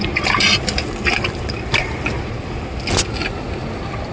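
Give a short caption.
Close handling noises.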